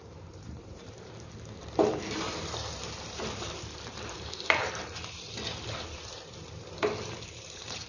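A spatula stirring chicken pieces and curd in a non-stick kadai over the heat, with a light sizzle. It starts about two seconds in, with three sharp scrapes of the spatula against the pan, and dies down near the end.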